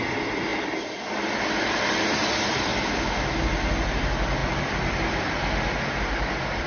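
Northern Class 158 diesel multiple unit running close past along the platform, its underfloor diesel engines droning steadily and swelling louder about three seconds in, with a hiss early on.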